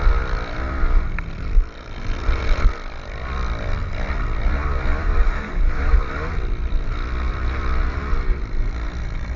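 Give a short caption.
Small four-stroke pit bike engines revving up and down as the throttle opens and closes through the turns, with heavy wind rumble on the helmet-mounted microphone.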